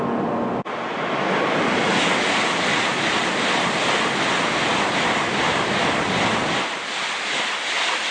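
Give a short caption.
N700-series Tokaido Shinkansen train running alongside the platform, a steady rumble with a thin steady electric whine.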